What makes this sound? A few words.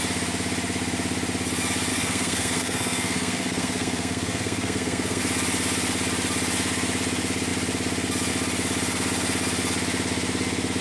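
band saw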